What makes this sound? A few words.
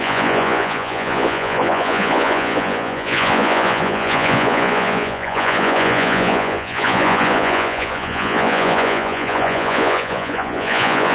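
lake waves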